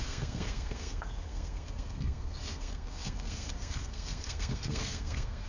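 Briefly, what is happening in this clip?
Hands shaping soft sourdough bread dough on a floured board: palms rubbing and sliding over the dough and flour, with several soft dull thuds as it is pressed and turned.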